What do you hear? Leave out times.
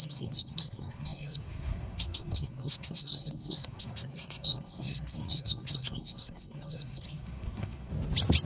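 Sunbird (kolibri wulung) lure call.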